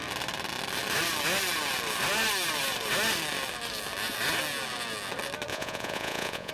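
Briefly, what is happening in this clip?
Yamaha Banshee twin-cylinder two-stroke quad engines revving hard again and again, the pitch sweeping up and dropping back each time.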